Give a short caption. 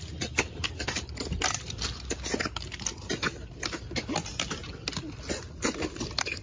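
Rapid slurping and sucking as cooked snails are eaten straight from their shells, with many quick clicks of shells clinking against steel plates and each other.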